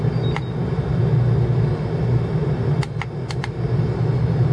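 Button presses on a Turnigy Accucel 6 charger as balance charging is started: a click with a short faint beep about half a second in, then four quick clicks about three seconds in. A steady low hum runs underneath.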